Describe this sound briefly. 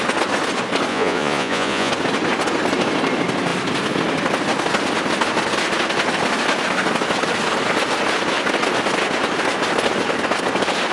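Long intermodal freight train of container flat wagons rolling past close by at speed: a steady rushing rumble of wheels on rail, full of rapid clicking and clattering.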